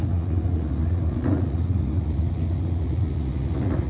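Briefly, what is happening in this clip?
Hidromek HMK 310 LC crawler excavator's diesel engine running steadily under load as it digs.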